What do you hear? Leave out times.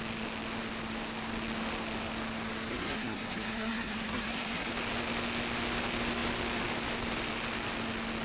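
Electric motor and propeller of an E-flite Apprentice RC trainer plane, heard from a camera mounted on the airframe in flight.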